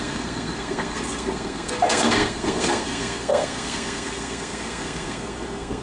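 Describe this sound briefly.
Knocks, clunks and clatter from handling a stainless-steel centrifugal juicer and its parts.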